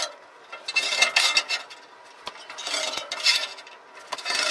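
A metal scribe scratching layout lines into a steel table top along a drywall square: repeated scraping strokes, about one a second.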